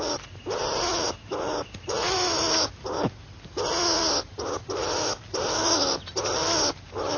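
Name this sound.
skunk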